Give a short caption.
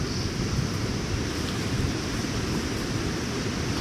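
Steady high-pitched drone of cicadas, with a low rumble beneath.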